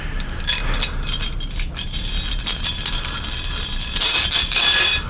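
Steel thrust bearings clinking and ringing against a galvanized steel pipe as they are slid onto it, with a louder metal-on-metal scrape near the end.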